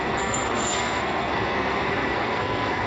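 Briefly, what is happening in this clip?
Truck engine running steadily.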